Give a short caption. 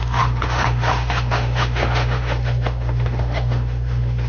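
Crinkling and rustling of a diamond painting canvas and its clear plastic protective film as it is handled: a continuous run of small crackles with a few louder crinkles.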